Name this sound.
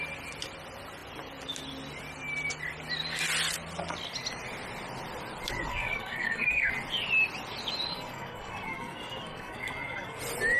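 bird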